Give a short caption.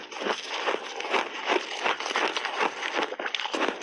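A mouthful of crunchy shaved ice being chewed close to a lapel microphone: a rapid, uneven run of sharp crunches and crackles.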